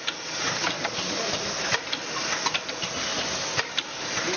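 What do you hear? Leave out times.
Automatic pyramid tea bag packing machine running.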